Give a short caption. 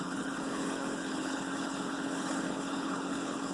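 Kubota B2650 compact tractor's three-cylinder diesel engine running steadily, heard from the operator's seat, while the tractor drives carrying logs in its front loader bucket.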